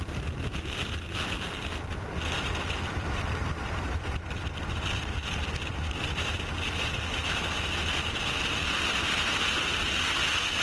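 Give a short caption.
Small propeller plane's engine droning steadily through the open jump door.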